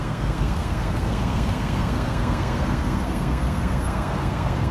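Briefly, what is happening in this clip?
Steady low rumble of city street traffic and idling vehicles, even throughout with no distinct events.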